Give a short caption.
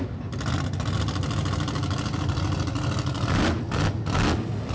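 Mega truck's supercharged alcohol-burning engine revving loudly while driving through deep mud.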